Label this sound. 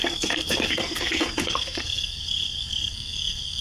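toy concrete mixer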